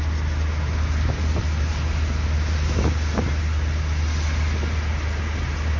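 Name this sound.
car interior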